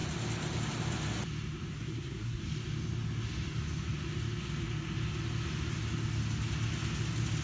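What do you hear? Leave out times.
Claas combine harvester running in a wheat field, its diesel engine and threshing machinery making a steady hum that grows louder as it approaches.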